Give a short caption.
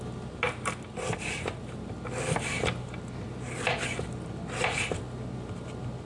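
Knife slicing a peeled pear on a wooden cutting board.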